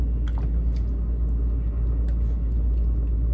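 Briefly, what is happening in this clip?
Spoon scooping cooked rice out of a rice cooker: soft squishes and a few faint clicks over a steady low hum.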